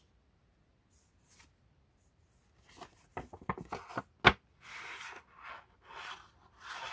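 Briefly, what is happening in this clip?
Paper and cardboard album packaging being handled: kraft-paper folder flaps opened, a CD drawn from its paper sleeve, and photocards handled, in scattered rustles and scrapes with pauses between.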